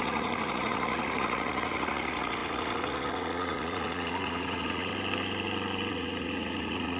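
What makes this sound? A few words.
car engine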